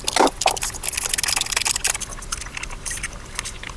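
Scissors cutting folded printer paper: a sharp snip about half a second in and another just after, then crisp paper rustling and sliding for about a second, with small clicks of paper being handled.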